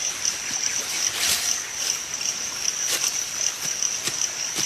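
A steady high-pitched insect chorus drones throughout, crickets or cicadas, with scattered short clicks and crackles on top.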